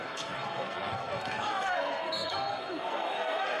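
A basketball being dribbled on a hardwood court, with the steady murmur of an arena crowd throughout.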